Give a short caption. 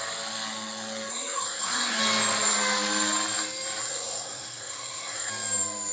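Blade 450X electric RC helicopter flying aerobatics: its motor and rotor sound rise and fall in pitch as the head is loaded and unloaded, over a high thin whine.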